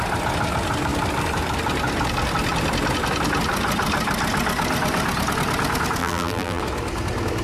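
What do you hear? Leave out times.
Vintage Zetor diesel tractors running with a clattering knock as they drive past one after another.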